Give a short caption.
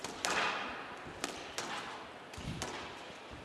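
Squash rally on a glass court: a string of sharp hits as the racket strikes the ball and the ball smacks off the walls, with court shoes squeaking on the floor.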